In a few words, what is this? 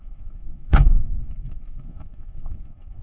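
speargun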